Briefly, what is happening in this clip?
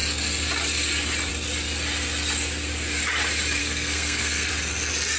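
A 1/24-scale slot car running laps on a plastic slot-car track: the whir of its small electric motor and gears with the rasp of its guide and pickup braids in the slot.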